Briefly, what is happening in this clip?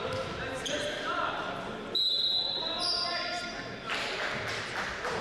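Basketball game on a hardwood gym floor: sneakers squeak in many short, high-pitched chirps, the ball bounces, and players shout to each other, all echoing in the large hall.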